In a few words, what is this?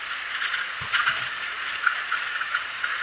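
puzzle cube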